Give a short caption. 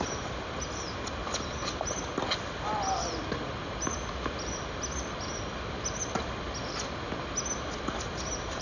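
Tennis ball struck by rackets and bouncing on a hard court during a doubles rally.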